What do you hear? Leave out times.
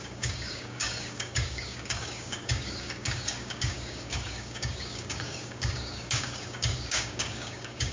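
Wicked Edge guided sharpener being stroked by hand along a knife edge with paddles carrying 9-micron lapping film.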